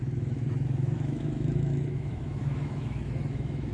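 A motor vehicle's engine running steadily close by, a low, even engine hum that swells a little around the middle.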